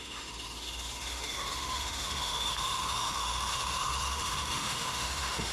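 Small live-steam garden-railway locomotive running past with a train of wagons: a steady steam hiss with light mechanical clicking of wheels on the track, growing louder as it approaches.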